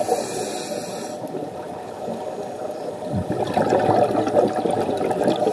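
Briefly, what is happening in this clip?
Scuba diver breathing through a regulator, heard underwater.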